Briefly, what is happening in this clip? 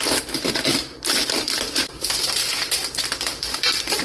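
Unicorn 3T plastic spawn bags full of hydrated white millet crinkling and rustling as they are pushed and squeezed down into a Presto 23-quart aluminium pressure canner. The crinkling is irregular throughout.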